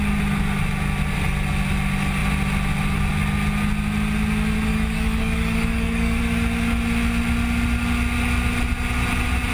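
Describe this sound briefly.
Kawasaki Ninja motorcycle engine running at road speed, its pitch drifting gently up and down with the throttle, under a steady rush of wind on the camera's microphone.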